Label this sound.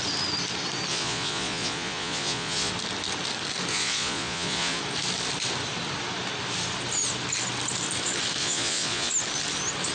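bird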